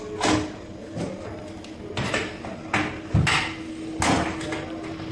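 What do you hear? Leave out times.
Plastic miniature circuit breakers being pushed and snapped onto the mounting rail of an electrical distribution board. They make a series of irregular sharp clicks and knocks, some in quick pairs, with short gaps between.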